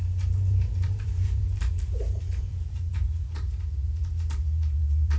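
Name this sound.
kittens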